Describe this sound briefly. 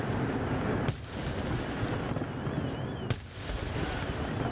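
Aerial fireworks shells bursting at the close of a display.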